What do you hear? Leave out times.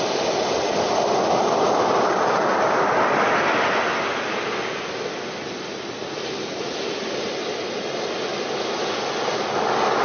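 Ocean surf.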